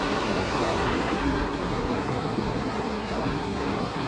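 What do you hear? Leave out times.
Steady rush of ocean surf breaking and washing up a sandy beach.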